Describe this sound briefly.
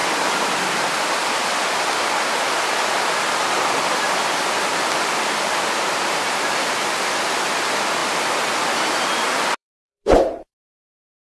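Artificial waterfalls cascading into a lagoon: a steady rush of falling water.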